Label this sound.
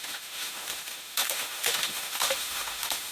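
dry branches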